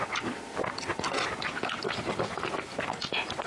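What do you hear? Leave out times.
Close-miked wet chewing and lip-smacking of a mouthful of rice mixed with egg and tomato soup, a quick irregular run of small smacks and clicks.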